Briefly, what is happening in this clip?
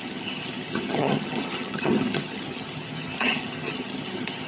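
A three-pin plug pushed into a wall socket with a sharp knock.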